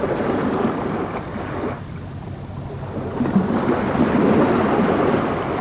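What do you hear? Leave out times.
Ocean surf washing on a rocky shore.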